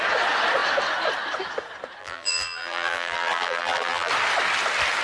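Studio audience laughing and applauding, with a short bell ding about two and a half seconds in.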